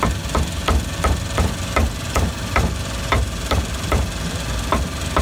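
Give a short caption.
Cleaver chopping meat on a chopping block.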